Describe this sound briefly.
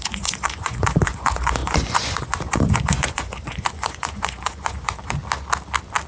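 Netherland dwarf rabbit chewing hay close to the microphone.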